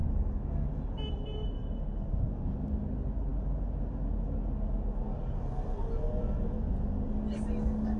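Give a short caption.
A car driving at low speed on city streets: steady low road and engine noise whose pitch shifts up and down with speed.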